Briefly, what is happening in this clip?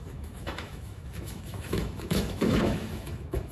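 Thuds and slaps of a martial arts self-defense drill on foam mats: a roundhouse kick blocked and caught, and the kicker thrown down onto the mat. There are several sharp impacts.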